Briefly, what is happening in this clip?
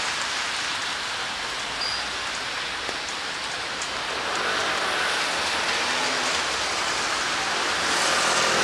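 Steady rain falling.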